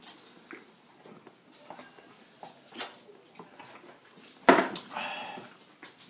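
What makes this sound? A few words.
person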